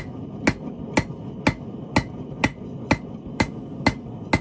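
Hand hammer striking a hot 5/16-inch steel rod ring on an anvil to flatten it, about two blows a second in a steady rhythm, each blow with a short metallic ring.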